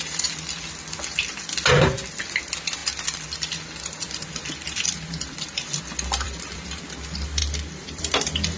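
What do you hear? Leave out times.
Batter-coated potato rolls deep-frying in hot oil, a steady light sizzle.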